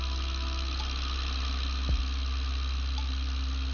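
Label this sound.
aircraft engine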